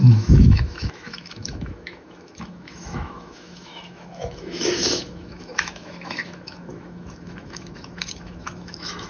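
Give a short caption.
A person eating spicy instant ramen noodles close to the microphone.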